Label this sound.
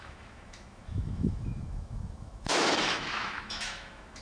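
rifle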